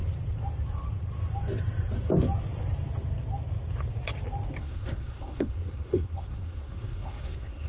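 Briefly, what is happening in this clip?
Plastic bottle and paper sticker label being handled.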